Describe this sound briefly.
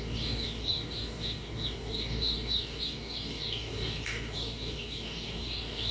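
Dozens of newly hatched chicken chicks peeping all at once, a dense, unbroken chorus of rapid high chirps, over a steady low hum.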